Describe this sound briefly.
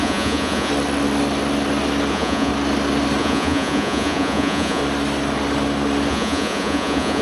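An Air Force AgustaWestland A109 helicopter running loud and steady on the ground before takeoff: an even turbine hum with rotor noise that holds the same pitch throughout.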